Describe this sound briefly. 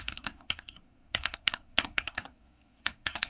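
Fast typing on a KEMOVE 61 SnowFox 60% mechanical keyboard fitted with lubed Gateron Red linear switches and modded stabilizers, set on a cloth desk mat: a rapid, continuous patter of keystrokes broken by several brief pauses between phrases.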